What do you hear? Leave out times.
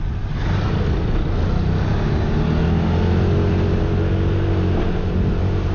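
Motorcycle engine running while riding, its note rising and falling with the throttle, under heavy wind buffeting on the microphone.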